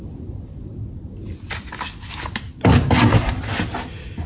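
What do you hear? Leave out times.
Tools and objects being handled and shifted in a cardboard box of tools.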